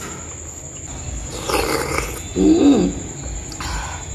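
Close-up eating sounds of a woman eating balut in tamarind sauce and boiled duck egg: mouth and chewing noises, with a short hum that rises and falls in pitch about two-thirds of the way through, the loudest sound. A faint steady high whine runs underneath.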